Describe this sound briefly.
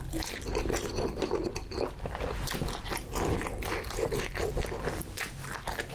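Close-miked mouth sounds of biting and chewing a crispy, sauce-coated breaded pork cutlet (Pikachu-shaped donkatsu), with continuous irregular crunching and wet smacking.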